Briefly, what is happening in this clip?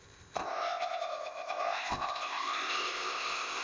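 Axial Yeti XL RC truck's electric motor and drivetrain whining, the pitch rising and falling again and again with the throttle.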